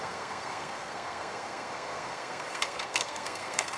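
Steady outdoor wash of wind and surf, with a quick run of sharp clicks and clinks in the last second or so.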